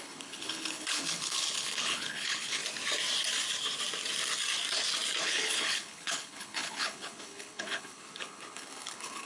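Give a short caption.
Scissor points being pushed into a cardboard tube and twisted round to bore holes: scratchy cardboard crunching and scraping with scattered clicks, and a few sharper clicks.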